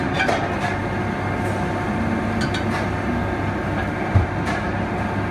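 Steady machine hum of a commercial kitchen with a conveyor grill running, and a few scattered light clicks and clinks of metal utensils.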